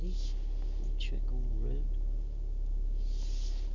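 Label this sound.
car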